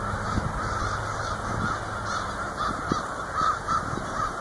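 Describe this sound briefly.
A large flock of crows flying over at dusk, cawing continuously as many overlapping calls in a steady din. A few short knocks stand out over it.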